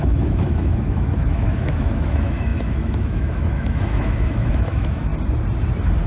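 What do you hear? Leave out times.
Long freight train of autorack cars rolling past: a steady rumble of steel wheels on the rails.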